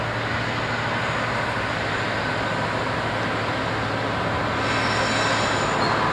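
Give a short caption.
Class 66 diesel-electric locomotive hauling a container freight train: a steady diesel engine drone that grows louder as the train approaches.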